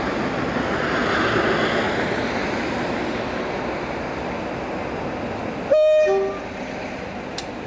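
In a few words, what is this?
train horn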